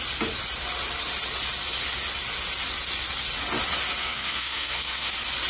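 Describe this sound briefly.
Lamb keema patties sizzling with a steady hiss as they shallow-fry in the oil they have released, their water cooked off. A metal slotted spatula gives a few light clicks and scrapes against the pan.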